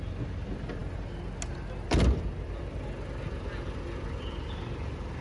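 A car door shut once with a single solid thump, about one and a half seconds in, over a low steady background rumble.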